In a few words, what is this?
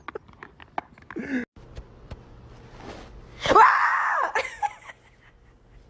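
dog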